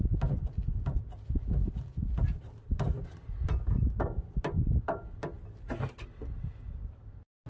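Irregular clicks, knocks and scrapes of a drain hose fitting being handled at the drain valve under a John Deere 450J bulldozer, over a low rumble. The sound cuts off suddenly near the end.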